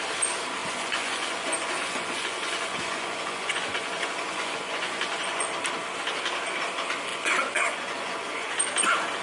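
Chewing on crispy roast pork belly, the crackled skin giving short sharp crunches now and then, loudest as a pair about three quarters of the way through. A steady background noise runs under it.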